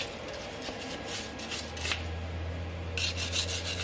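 Hand steel wire brush scrubbing a fresh weld on a cast-iron engine block, rapid back-and-forth scraping strokes that pause for about a second just after the middle, then resume. A low steady hum runs underneath.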